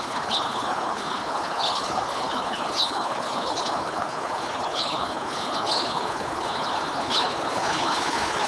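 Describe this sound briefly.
Eurasian tree sparrows chirping.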